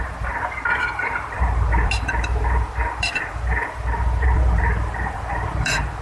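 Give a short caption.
A spoon clinking against a glass bowl of spinach soup while scooping, about seven sharp single clinks spread out, over a faint, fast ticking.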